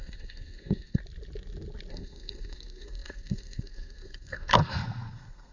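Underwater action-camera audio: a low rumble of water against the housing with scattered clicks and gurgles under a faint steady hum. About four and a half seconds in, a loud short splashing burst as the camera breaks the surface.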